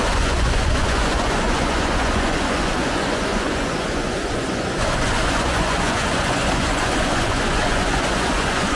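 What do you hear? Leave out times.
Rushing water of the Weisse Lütschine, a fast glacier-fed river.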